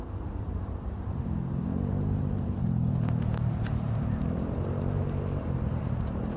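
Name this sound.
crow, vehicle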